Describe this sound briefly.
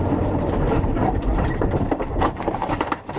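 Inside a Mitsubishi Lancer Evolution rally car, the engine runs hard over gravel.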